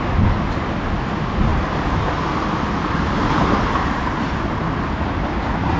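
Steady city street traffic noise from cars on the road, with a low rumble and a couple of brief louder swells in the first two seconds.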